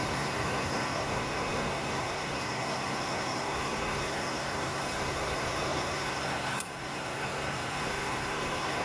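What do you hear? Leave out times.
Small cooling fan inside a powered ultrasonic dental scaler running steadily; it is a freshly replaced fan, running smooth and quiet. Faint steady tones sit over its hiss.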